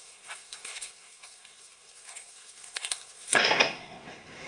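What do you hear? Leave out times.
Metal hardware clinking and rattling as a bolt with washers is fitted and an adjustable wrench is handled and set on the nut.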